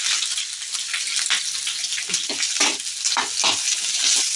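Sliced onions sizzling in hot oil in a pan, a steady hiss, with a utensil scraping and knocking against the pan several times as they are stirred.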